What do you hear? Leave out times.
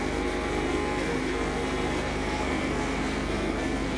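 Belt-driven rice grinding machine and its electric motor running steadily under load, grinding rice into flour: a constant mechanical hum with several steady tones.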